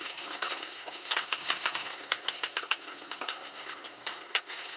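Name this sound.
paper towel wiping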